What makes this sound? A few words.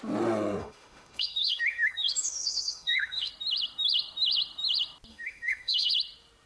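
cow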